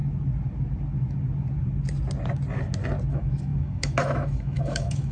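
Wire strippers cutting and stripping thin LED hookup wire: a scattering of faint, short snips and clicks, mostly in the second half, over a steady low hum.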